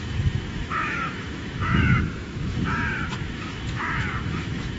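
A crow cawing four times, about once a second, over a low rumbling noise.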